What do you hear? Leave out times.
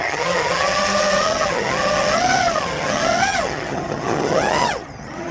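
BrotherHobby Returner R5 2306 2650kv brushless motors of a five-inch FPV quadcopter on a 5S battery, heard from the onboard camera.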